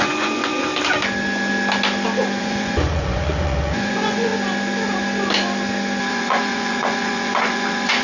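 Scattered light clicks of handmade mahjong tiles being handled and set down on the table, over a steady hum.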